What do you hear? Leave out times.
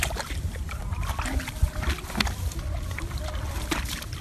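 Hands sloshing and squelching through shallow muddy paddy water while groping for fish by hand, with scattered small splashes and clicks throughout.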